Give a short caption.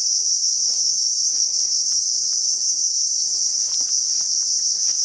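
Dense, steady, high-pitched insect chorus.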